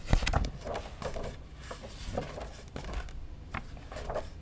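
Pages of a hardcover picture book being turned and smoothed flat by hand: a scatter of quiet paper rustles and soft taps.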